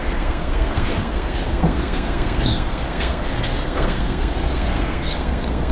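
Chalk scratching and tapping on a chalkboard as words are written by hand, in many short strokes, over a steady low hum.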